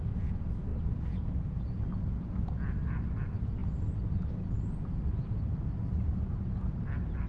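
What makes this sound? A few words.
duck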